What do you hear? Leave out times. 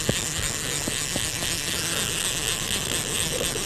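Fly reel's click-and-pawl ratchet running fast and steady while a hooked sea trout is being played.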